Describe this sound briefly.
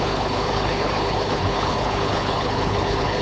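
The heavy lorry's diesel engine idling steadily while its truck-mounted loader crane holds the load.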